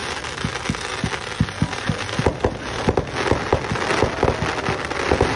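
Consumer firework going off: a steady hiss of spraying sparks, with sharp pops starting about half a second in that grow louder and come in quick clusters through the second half.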